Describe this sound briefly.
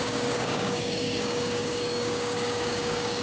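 Small canister vacuum cleaner running steadily with a constant motor hum and a thin high whine, sucking up bugs through its hose nozzle.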